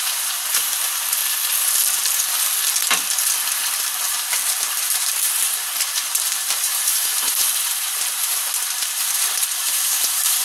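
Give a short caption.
Chicken breast, bean sprouts and vegetables sizzling in a stainless steel frying pan as they are stir-fried. A wooden spatula turns them, with occasional sharp scrapes and knocks against the pan.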